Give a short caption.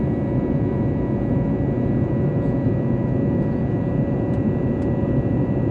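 Steady cabin noise of an Airbus A320 airliner in flight: a loud, even rush of engine and airflow noise, with a few steady whining tones on top.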